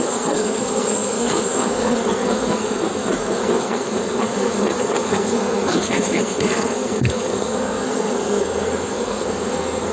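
Honeybees buzzing steadily over an open hive. A few sharp knocks come about six and a half seconds in.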